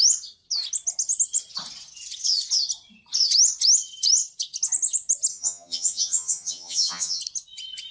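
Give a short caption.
Sunbird singing.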